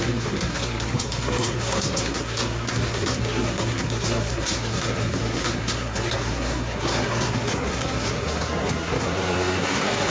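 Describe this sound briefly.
Tourist road train heard from aboard a carriage: its engine runs with a steady low hum at low speed while the carriages rattle and click over the road.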